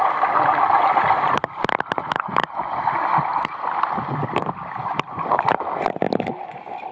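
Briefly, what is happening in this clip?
Swimming pool heard underwater through a submerged camera.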